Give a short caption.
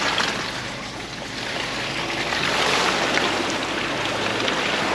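Ford Bronco driving slowly on a muddy trail: engine running at low revs under the swelling noise of tyres churning through mud and puddles, with wind buffeting the microphone.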